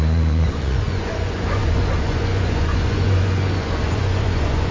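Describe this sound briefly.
Motorcycle engine running steadily under way.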